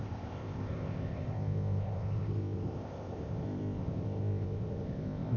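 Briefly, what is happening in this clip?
Exmark X-Series zero-turn mower running steadily while mowing wet grass, a continuous engine drone that swells and eases slightly as the mower moves.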